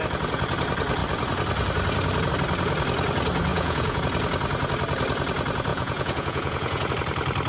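Sugarcane juice roller crusher running, its geared ribbed steel rollers crushing sugarcane stalks, with a steady, rapid engine-like mechanical pulse.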